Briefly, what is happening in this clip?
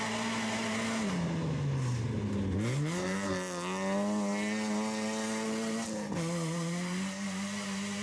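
Citroën Saxo VTS rally car at full stage pace: the engine revs hard, its pitch climbing and falling again and again through gear changes and lifts for corners. The tyres scrabble and skid on the loose gravel.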